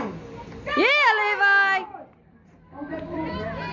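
Unintelligible shouting from young players and sideline spectators during a junior rugby league game. About half a second in comes a loud, high-pitched shout lasting about a second. A brief quiet gap follows before the calling resumes.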